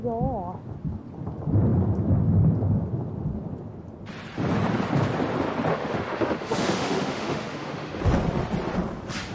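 Thunderstorm: a low rumble of thunder builds about one and a half seconds in, then heavy rain sets in suddenly about four and a half seconds in, with further rolls of thunder under the downpour.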